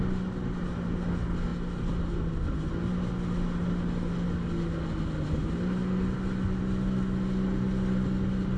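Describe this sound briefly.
Jet ski engine running steadily at speed.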